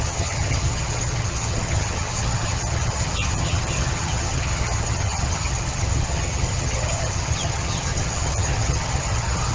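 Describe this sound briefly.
Steady background noise from an outdoor camera microphone: a low rumble under an even hiss.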